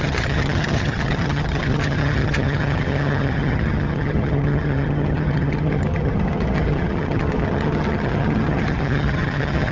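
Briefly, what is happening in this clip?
Racing sidecar outfit's engine heard onboard at speed, its pitch rising again and again as it accelerates, over constant wind noise on the microphone.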